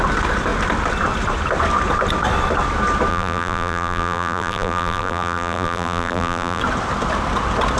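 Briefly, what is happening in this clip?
Steady rain, with scattered drops and drips ticking on surfaces, over a low rumble.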